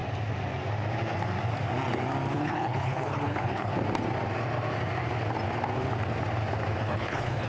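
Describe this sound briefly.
A pack of GT race cars running through a corner, several engines at once, their pitches rising and falling as the cars accelerate past.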